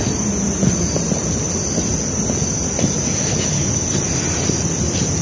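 Steady high-pitched chorus of insects, with a low uneven rustle and footfalls of someone walking a forest trail underneath.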